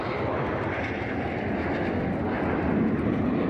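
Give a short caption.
Formation of Aermacchi MB-339 jet trainers, each with a single Rolls-Royce Viper turbojet, making a steady jet roar as they fly past.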